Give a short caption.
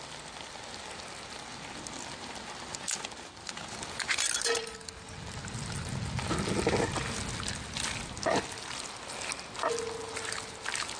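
Utensils clinking and knocking against a cast iron Dutch oven while ground beef is stirred in it with a wooden spoon; several of the knocks leave a short ring from the pot.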